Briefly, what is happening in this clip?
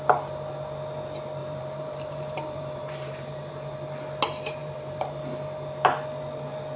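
A steady low hum with scattered light clicks and taps.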